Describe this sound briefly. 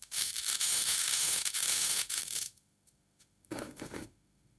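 Glittery foil wrappers being torn open and peeled off chocolate eggs by hand.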